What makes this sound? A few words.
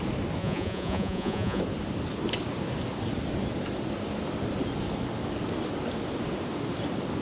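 wind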